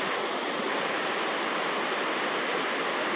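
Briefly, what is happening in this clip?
A steady, even rushing of water, with no breaks or distinct events.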